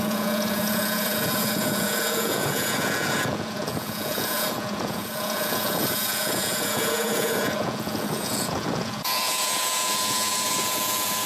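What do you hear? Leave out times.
Power tools working wood, heard in a run of short clips: a steady motor hum under the noise of cutting or sanding, which changes at each cut.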